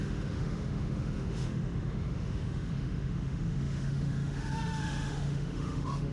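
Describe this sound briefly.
FPV freestyle quadcopter's motors buzzing steadily as it flies, with a steady pitch that wavers slightly with throttle.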